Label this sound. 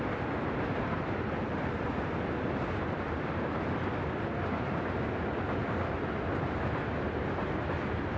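freight train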